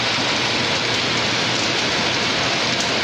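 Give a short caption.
Lollipop pillow-pack packing machine running: a loud, dense, steady rattle like rain, with a faint low hum underneath.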